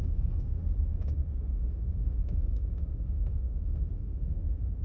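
Steady low rumble of a car's engine and road noise heard from inside the cabin as the car creeps along, with a few faint ticks.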